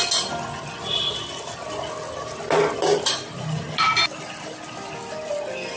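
Kitchen utensils clinking and knocking: a pair of clicks shortly after the start, three sharp knocks about two and a half seconds in, and two ringing clinks just after. Underneath is the faint bubbling of curry simmering in a stone kalachetti pot.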